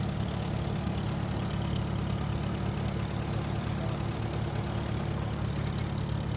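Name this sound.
tractor engine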